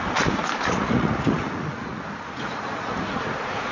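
Outdoor street background noise, with one sharp click about half a second in and a few fainter ticks after it.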